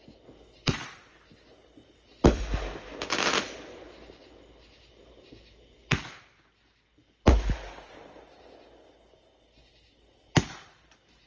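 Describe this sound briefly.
Consumer fireworks going off: about a dozen sharp bangs at irregular intervals, a few in quick clusters, some echoing after the report. Crackling and hissing fill the gaps between them.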